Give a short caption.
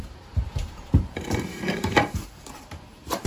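Bare feet thudding on wooden deck boards, a string of irregular soft knocks.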